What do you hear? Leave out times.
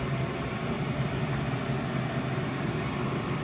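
Hot-air heat gun running steadily, a constant fan hum with a rush of air, as it shrinks heat-shrink tubing over freshly soldered wires.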